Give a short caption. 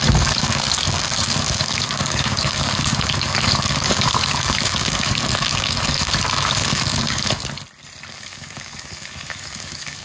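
Hot oil and sauce sizzling and bubbling in a wok as soy sauce, sweet soy sauce and oyster sauce cook in leftover garlic-and-ginger frying oil.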